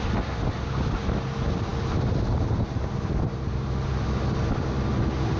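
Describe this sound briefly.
Motorboat engine running steadily under way, with wind buffeting the microphone and water rushing past the hull.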